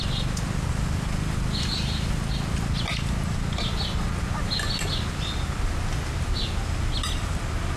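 Small birds chirping in short, repeated calls, with a few sharp clicks of spoons on plates. A steady low rumble runs underneath.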